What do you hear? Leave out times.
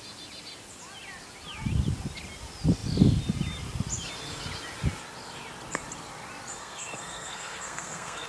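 Outdoor ambience of birds chirping in short repeated high notes.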